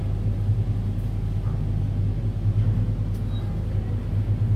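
Steady low droning hum of kitchen equipment, with a few faint light ticks over it.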